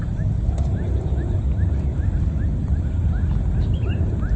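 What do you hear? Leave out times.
Outdoor ambience: a steady low rumble and a constant high-pitched hiss, with many short, quick chirps scattered through it.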